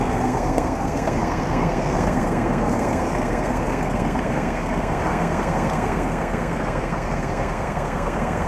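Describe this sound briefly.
Steady sound of water spilling over a low concrete weir into a pool.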